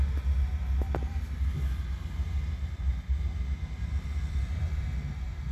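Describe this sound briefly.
Car engines running with a heavy low rumble.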